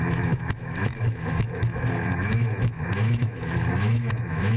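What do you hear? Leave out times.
Kawasaki SX-R 800 stand-up jet ski's two-stroke twin engine running hard, its pitch rising and falling again and again, with water spray and wind noise over it.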